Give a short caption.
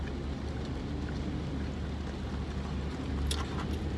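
Steady low hum of a car idling, heard inside the cabin, with quiet chewing and a few light clicks from handling food in a foil pan.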